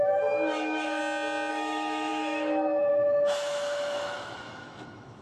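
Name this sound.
train horn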